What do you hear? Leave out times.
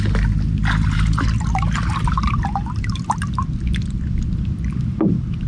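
Water sloshing and splashing as a woven bamboo fishing basket is handled and dipped in shallow floodwater, with a few sudden louder splashes.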